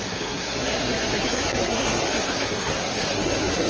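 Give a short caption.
Ocean surf breaking and washing up the beach.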